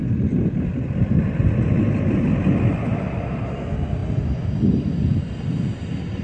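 A Hyundai Santa Fe SUV driving over a rough dirt trail: a steady low rumble from its engine and tyres on the loose ground.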